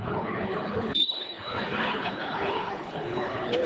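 A basketball bouncing on a concrete court, with a sharp knock about a second in, over the chatter of a crowd.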